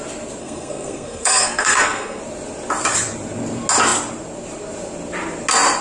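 Steel spoon clinking and scraping against a bowl as sattu stuffing is scooped out: about five sharp clinks, each ringing briefly.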